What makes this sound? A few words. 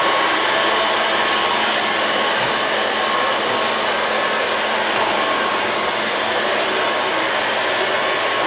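robot vacuum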